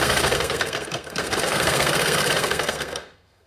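Sewing machine running fast, stitching a chudithar sleeve seam, with a brief dip about halfway through. It starts suddenly and stops just before the end.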